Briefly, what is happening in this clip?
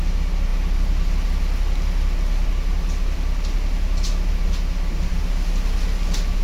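A diesel railcar's engine idling steadily while the train stands, heard from inside the carriage.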